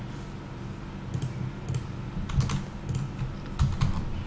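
About half a dozen faint clicks from a computer keyboard and mouse, spaced irregularly over near silence.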